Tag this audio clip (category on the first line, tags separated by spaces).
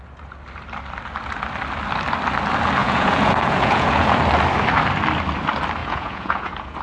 Sound effects > Vehicles
driving electric vehicle